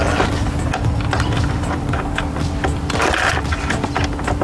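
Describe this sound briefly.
A T20 Torx driver unscrewing a small screw from dashboard trim: scattered clicks and scrapes of the tool turning.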